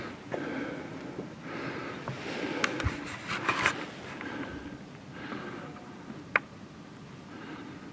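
A person breathing audibly through the nose, a breath every second or so. A few sharp clicks come around the middle, and one single sharp click comes near the end.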